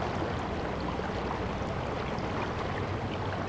TaoMi River, 桃米里 - In streams
Stream, Bird sounds
Zoom H2n MS+XY
Puli Township, 水上巷